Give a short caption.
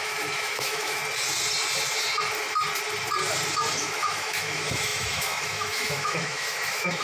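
Livestock-shed ambience: a steady low hum with short, faint chirps and ticks scattered through it, and a few soft knocks.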